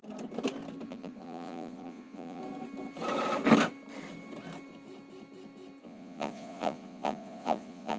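Brother DCP-T310 ink-tank printer running a copy: a steady motor whirr with a louder rush about three and a half seconds in. Then, as it prints, regular clicking strokes about two and a half a second.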